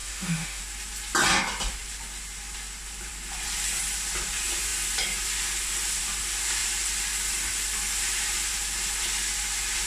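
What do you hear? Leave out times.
Onions and whole spices frying in oil in a large stainless-steel pot: a steady sizzle, broken by a few sharp metal knocks and clinks of a spoon against the pot.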